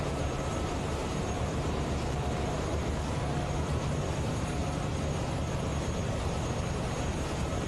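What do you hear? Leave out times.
Loud, steady machinery din of a ship's engine room running, with engines, pumps and ventilation blending into one continuous noise. A low hum sits under it, with a few faint high whines.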